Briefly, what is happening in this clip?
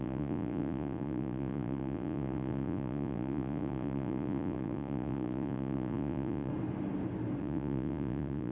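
Jet airliner cabin noise heard from a window seat: a steady drone of engines and rushing air, with a low even hum underneath.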